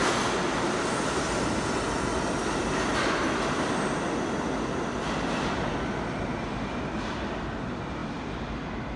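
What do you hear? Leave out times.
A train of R32 subway cars runs past the platform with a loud, steady rolling rumble and a few short, high wheel squeals.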